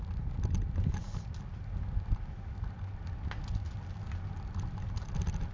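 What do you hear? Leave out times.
A bicycle being ridden on city pavement: a steady rumble of wind and road vibration on the camera's microphone, with scattered clicks and rattles from the bike over bumps.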